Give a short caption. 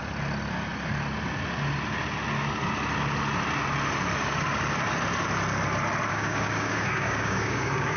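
John Deere 5050D tractor's three-cylinder diesel engine running steadily under load as it pulls a rotavator through a flooded paddy, mixed with the churning, splashing noise of the rotavator blades working the wet mud.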